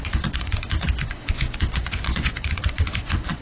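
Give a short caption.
Continuous touch-typing on an FL Esports Q75 gasket-mount mechanical keyboard with stock, factory-lubed JWK T1 tactile switches, a polycarbonate plate and DSA-profile PBT keycaps: a steady stream of keystroke clacks, with a couple of brief pauses.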